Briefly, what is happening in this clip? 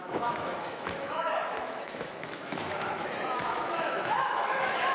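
Basketball bouncing on a hardwood gym floor, with players' sneakers squeaking and footsteps during live play. Shouting voices call out over it, and the whole sound echoes in a large gym.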